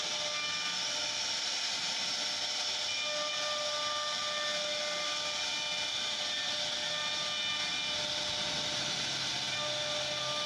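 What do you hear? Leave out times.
1325 CNC router's spindle whining steadily as its bit carves a relief pattern into a wooden door panel, with a hiss of cutting. Several pitched tones in the whine fade in and out as the bit works through the wood.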